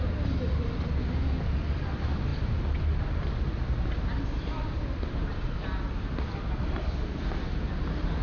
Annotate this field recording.
in the Park, The elderly and children, Traffic Sound